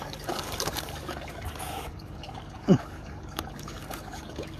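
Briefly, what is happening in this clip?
Rainwater trickling and dripping steadily, with a few brief knocks.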